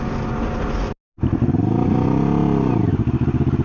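Sport motorcycle at highway speed, its engine droning under wind rush. After a sudden cut about a second in, the engine revs up and back down, then runs on steadily at lower revs.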